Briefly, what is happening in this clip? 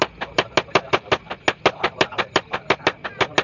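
Hand hammer striking red-hot bearing steel on an anvil, forging a knife blank.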